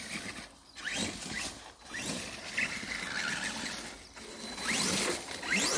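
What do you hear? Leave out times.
An electric RC monster truck's motor and gears whining in repeated bursts of throttle, the pitch rising and falling with each burst as it drives over dirt and through brush.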